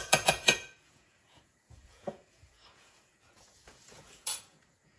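A metal fork beating egg in a glass baking dish: a quick run of clicks against the glass for under a second, then a few light knocks of utensils being set down on the counter.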